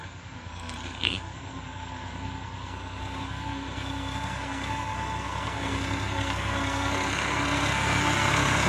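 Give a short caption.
Sonalika farm tractors' diesel engines running steadily. Close up, one tractor idles while its hydraulic tipper raises a trolley loaded with soil. The sound jumps abruptly a few times in between.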